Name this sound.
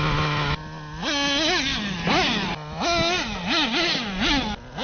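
RC truck engine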